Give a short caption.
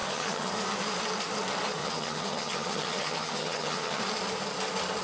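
Wondermill grain mill driven by a car radiator fan motor through #25 roller chain and 60- and 15-tooth sprockets, running steadily while grinding wheat into flour: a constant buzzing drone with grinding noise.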